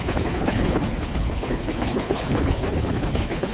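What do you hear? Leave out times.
Steel passenger coach rolling along the track at speed: a steady rumble with the wheels clicking over rail joints, mixed with wind rushing over the microphone held out the car's side.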